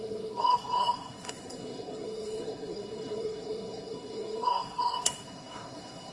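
Electrosurgical unit's activation tone: a steady mid-pitched tone held for a few seconds while the electrocautery pencil is used on tissue, sounding twice. Each time it is followed by a pair of short, louder, higher-pitched beeps from the surgical equipment, and a sharp click comes near the end.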